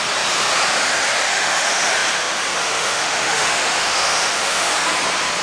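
Electric RC racing buggies running a race on a dirt track: a steady rushing noise of motors, gears and tyres, with a few brief high whines as cars accelerate.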